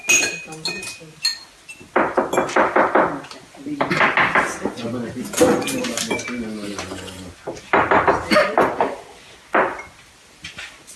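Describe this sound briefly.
Spoons clinking against porcelain cupping cups: a scatter of short clinks, a few with a brief high ring, mixed with people talking around the table.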